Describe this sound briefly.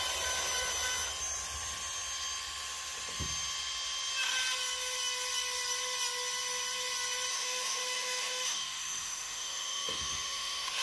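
Cordless rotary tool with a grinding stone whining steadily as it sharpens chainsaw cutter teeth.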